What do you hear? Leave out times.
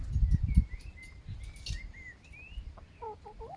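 Domestic hen clucking.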